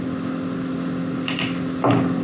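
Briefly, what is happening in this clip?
Scattered clicks of a computer mouse and keystrokes on a computer keyboard, a few at a time with pauses between, over a faint steady hum.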